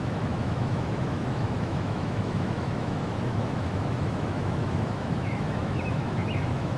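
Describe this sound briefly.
Steady rushing of a waterfall.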